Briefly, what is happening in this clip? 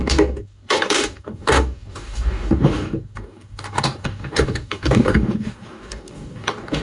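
Clicks, knocks and clatter of a white plastic Janome sewing machine and its power cord being picked up and moved.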